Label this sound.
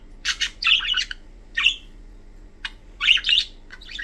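budgie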